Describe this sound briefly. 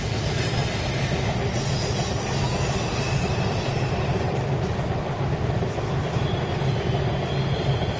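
Freight train rolling past on an elevated viaduct: a red electric locomotive and its tank wagons, with a steady rumble and clatter of steel wheels on the rails and a thin high wheel squeal at times.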